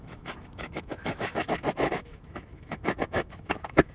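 Metal blades of a hand-held turf repair frame scraping through artificial grass fibres in quick repeated strokes, in two runs. There is a sharp knock near the end.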